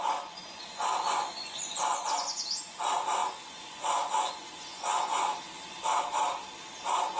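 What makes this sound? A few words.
model steam locomotive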